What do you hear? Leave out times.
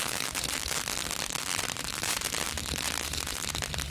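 Funke Teufels Fontäne crackling firework fountain burning: a dense hiss of fast crackles.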